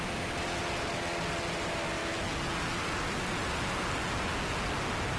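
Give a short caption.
Loud, steady wind noise buffeting a motorcycle-mounted camera's microphone at road speed, with the Honda Fireblade's engine coming through faintly beneath it at times.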